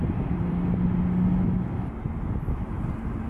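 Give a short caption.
Jet airliner engines.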